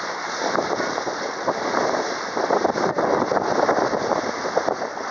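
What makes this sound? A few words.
boat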